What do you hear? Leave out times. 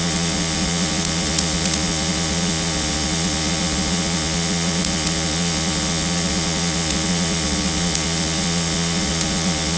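Steady electrical mains hum with several fixed tones, over a constant hiss and faint scattered ticks of static; there is no programme sound.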